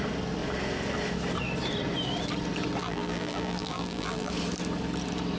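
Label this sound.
puppy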